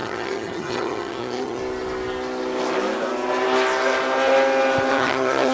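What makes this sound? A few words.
model aircraft engine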